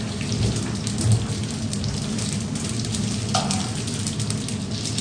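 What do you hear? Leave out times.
Calzoni deep-frying in hot oil in a stainless-steel fryer.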